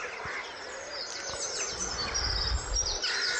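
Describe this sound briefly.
Several birds singing, with quick high trills repeated many times over and a few harsher, lower calls now and then.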